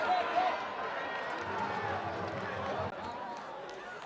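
Live football match sound in an open stadium: several men's voices shouting and calling over one another, loudest in the first second, above steady open-air crowd ambience.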